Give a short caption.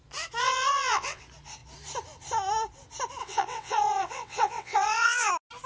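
Baby crying hard: long, wavering wails broken by short, gasping cries and catches of breath.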